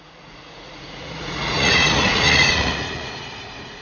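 A train passing by: the rumble builds to a peak about two seconds in and then fades away. Several high, steady tones sound at its loudest.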